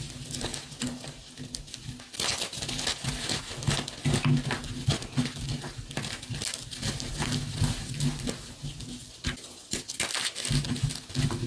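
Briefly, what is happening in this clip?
Hands squeezing and crumbling blocks of gym chalk and dyed gym chalk between the fingers: dry, irregular crunches and crackles of the blocks breaking down into powder.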